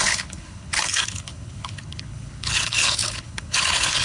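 Dry bare roots and woody trunks of an uprooted, bare-root tree crunching and scraping as a hand grips and shifts it on concrete, in four short bursts.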